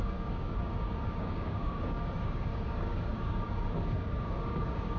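Escalator running: a steady mechanical rumble with a faint constant whine over it.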